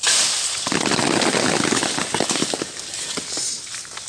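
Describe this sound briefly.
Woven plastic sheet rustling and crackling as it is handled and shaken.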